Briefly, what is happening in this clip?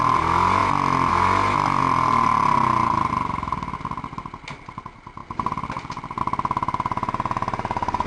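Honda Monkey's single-cylinder four-stroke engine idling.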